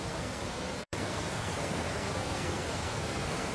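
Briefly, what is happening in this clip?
Waterfall rushing.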